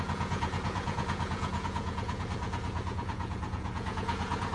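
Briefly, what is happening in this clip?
A wooden motorboat's engine running steadily under way, with an even pulsing beat.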